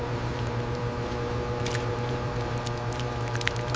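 Liquid splashing and dripping as a wet snake skin is lifted out of a tanning-dye vat, heard as scattered short drips and splats over a steady low machine hum.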